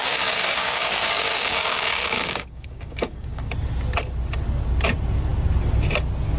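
Cordless power ratchet whirring as it spins down the 8 mm nuts that hold a new mega fuse in the battery-box fuse block, running for about three seconds. A few scattered metallic clicks follow, and the ratchet runs again near the end.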